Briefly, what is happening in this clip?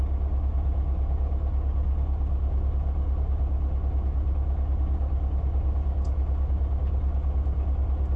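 Front-load garbage truck's diesel engine running steadily, heard from inside the cab.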